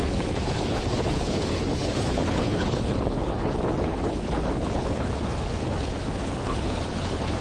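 Wind buffeting the microphone over the steady low rumble of a sightseeing boat under way on a lake. The noise is even throughout, with no single event standing out.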